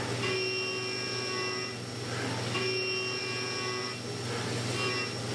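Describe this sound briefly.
CNC vertical mill's end mill cutting a metal deck-cleat blank under flood coolant.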